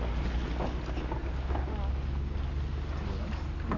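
Wind noise on the camera microphone: a steady low rumble, with faint, scattered voices underneath.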